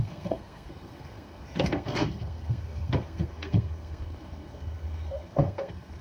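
A red fox playing with a rubber toy on its pen floor: scattered soft knocks and scuffling rustles, with a short cluster about one and a half seconds in and a few single sharper taps later.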